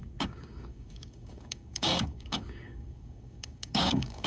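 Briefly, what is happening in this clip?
Central locking of a W203 Mercedes C230 cycling from the key fob.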